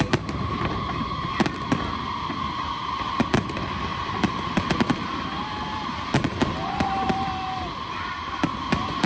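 Aerial fireworks display: shells bursting in a rapid, irregular run of sharp bangs over a continuous rumbling crackle, with a steady high tone running underneath.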